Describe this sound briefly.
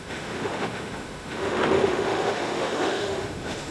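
African elephant feeding against a tree.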